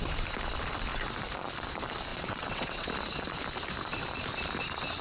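Crickets calling in a steady high-pitched drone, with scattered light ticks and taps over it.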